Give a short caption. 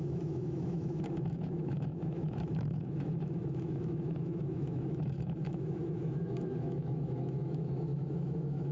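Steady low rumble of wind and tyre noise on an electric bike riding along a paved street.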